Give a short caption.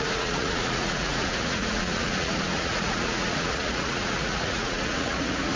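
Steady, even rushing noise of a large store's interior, with faint voices of shoppers mixed in.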